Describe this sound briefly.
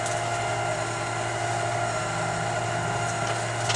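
Litter-Robot self-cleaning litter box's drive motor running steadily as it turns the globe through a cleaning cycle.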